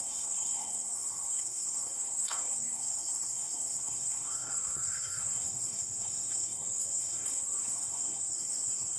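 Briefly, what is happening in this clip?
Water splashing and dripping as a mosquito-net and bamboo fish trap is lifted out of a shallow canal. Underneath is a steady, high-pitched drone of insects. Later on there is a single sharp knock.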